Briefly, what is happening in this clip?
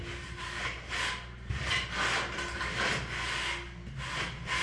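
A straightedge being drawn back and forth across damp sand-cement mortar to screed a shower floor bed, making repeated gritty scraping strokes.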